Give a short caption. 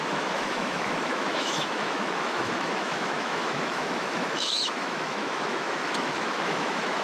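Mountain trout stream running over a rocky riffle: a steady rushing and burbling of water. A few short high-pitched sounds rise above it now and then.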